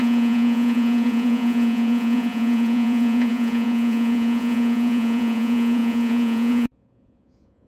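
Electric mixer grinder running at one steady pitch, grinding grated coconut and dried red chillies into a masala paste. It starts abruptly at the beginning and switches off suddenly about a second before the end.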